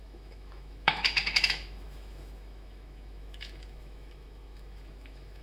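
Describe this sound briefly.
Light kitchen clinks and ticks of food handling on a steel plate.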